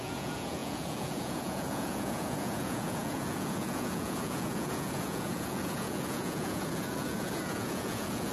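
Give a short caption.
Water rushing down a rocky cascade waterfall and through the rapids below it.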